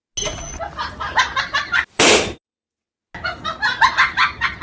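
A single loud, sharp bang of a popping balloon about two seconds in, set between two stretches of choppy, laugh-like comic sound, with a brief dead silence before the second stretch.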